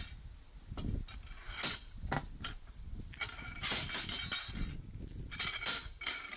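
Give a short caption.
Long steel tyre lever bar clanking and scraping against an alloy wheel rim as a car tyre bead is levered over the rim by hand. It gives repeated sharp metallic clinks and knocks in bursts, with short pauses between them.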